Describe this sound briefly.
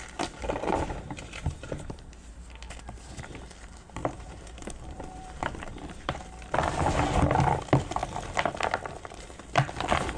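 Reformed gym chalk chunks crushed and crumbled by hand: a continuous run of dry crunching and crackling, with small pieces dropping back onto the pile.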